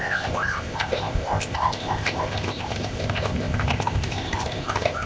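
Presa Canario eating from a metal bowl: wet chewing, slurping and crunching of kibble soaked with duck broth, made of many small clicks and crackles. Faint, short high squeaks come now and then, a few near the start and again near the end.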